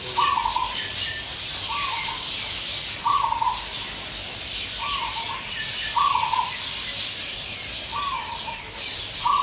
Birds chirping in The North
Birds chirping in the afternoon on the Northside of Moris.
Africa, Birds, Field-recording, Nature